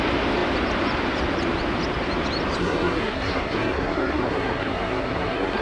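Four Rolls-Royce Trent 970 turbofans of an Airbus A380-800 climbing out after takeoff, heard from behind the aircraft: a steady, deep jet rumble that eases slowly as the plane draws away.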